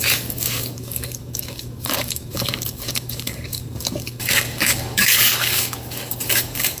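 A fork mashing ripe bananas into brown sugar in a plastic mixing bowl: irregular squishing and scraping strokes of the tines against the bowl, loudest about five seconds in.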